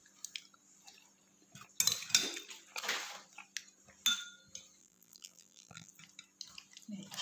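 Metal spoon clinking and scraping against a ceramic plate as the food is eaten. The sounds come in a few separate bursts with quiet gaps between them.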